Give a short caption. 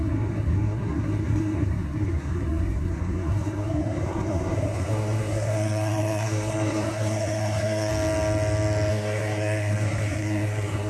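Engines of a homemade karakat amphibious ATV and the outboard motor mounted on it, running as it crosses a river.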